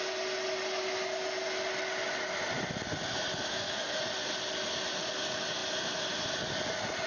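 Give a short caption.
A vacuum cleaner motor blowing air through a small Garrett T15 turbocharger: a steady motor whine with a rush of air as the turbo spins.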